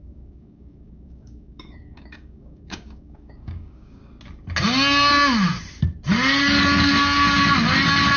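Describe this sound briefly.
T-fal immersion blender beating melted butter in a glass bowl. After a few faint knocks.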